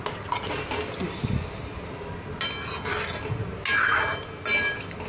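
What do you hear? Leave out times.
Metal ladle stirring a thin curry in a metal kadhai, knocking and clinking against the pan several times.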